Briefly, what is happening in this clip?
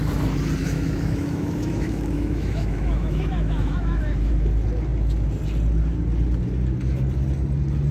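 Road traffic.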